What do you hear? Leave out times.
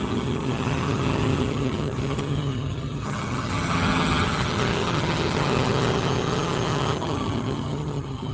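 Fiat Agri 100-90 tractor's six-cylinder diesel engine working under load while disc ploughing, its steady note growing louder as the tractor approaches.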